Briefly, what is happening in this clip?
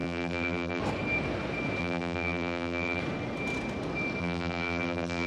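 Warning beeper of an electric station mobility buggy, a high beep repeating evenly and without pause while the buggy drives, over the steady rumble of the moving buggy in a large echoing station hall.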